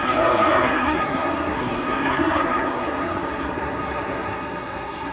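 Boeing 777-200ER's twin turbofan engines at climb power just after takeoff: a steady jet roar with a faint whining tone in it, slowly fading as the airliner climbs away.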